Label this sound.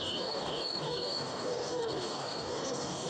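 songbird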